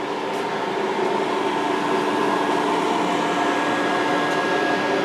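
Steady electrical hum with cooling-fan whir from an off-grid solar inverter and charge controllers under a roughly one-kilowatt load, a few held tones over a noise haze, growing slightly louder as the equipment is approached.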